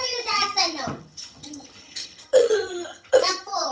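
A young girl's voice making high-pitched wordless silly sounds in two runs, with a quieter gap between. The second run ends in a falling squeal.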